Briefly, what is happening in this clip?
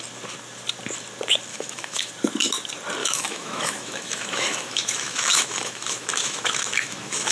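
Popped popcorn crunching and rustling in a metal bowl as a plush toy and hands are pushed into it: quiet, scattered small crunches and clicks.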